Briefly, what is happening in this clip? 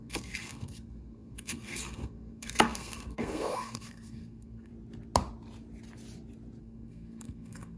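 A chef's knife slicing through bell peppers on a thin plastic cutting mat: a series of short crisp cuts.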